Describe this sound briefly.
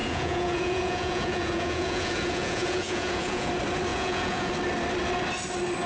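Freight cars (covered hoppers and tank cars) rolling past close by: steady wheel and rail noise, with a sustained squealing tone from the wheels throughout.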